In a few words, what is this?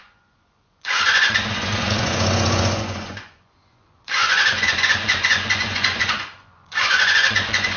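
motorcycle engine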